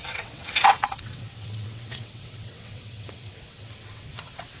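Steel lug nuts clinking as they are spun off a wheel stud by hand and handled, with a sharp metallic clink about a second in, then a few faint ticks.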